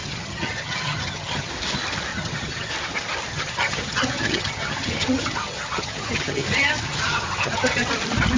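A pack of dogs playing on a dirt path, faint and scattered, with a few short yelps or whines, and a louder low rumble near the end.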